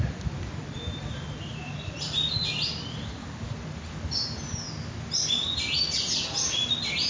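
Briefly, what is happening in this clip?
Oriental magpie-robin singing.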